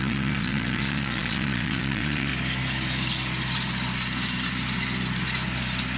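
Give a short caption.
Iseki TA 295 compact tractor's diesel engine running at a steady speed while driving a rotary hay tedder, with a constant hiss over the even engine note.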